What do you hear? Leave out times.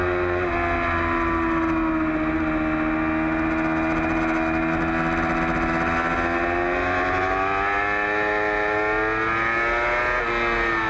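2008 Yamaha R6's 600 cc inline-four engine running at high revs under race load, its pitch rising along the straights and falling as it slows for the corners, with a few quick jumps in pitch at gear changes.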